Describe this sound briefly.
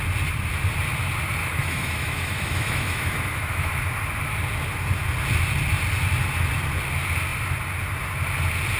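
Airflow of a paraglider in flight rushing over the camera microphone: a steady rumbling wind noise that swells and eases slightly.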